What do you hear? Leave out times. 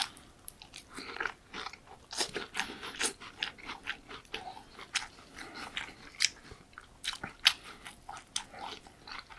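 Close-miked eating of raw beef bibimmyeon: wet chewing with many crisp crunches and clicks of biting.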